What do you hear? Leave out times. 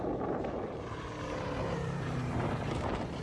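Car engines running steadily as cars drive along a race circuit.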